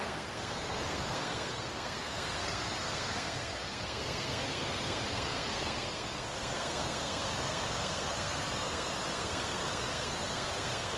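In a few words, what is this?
stream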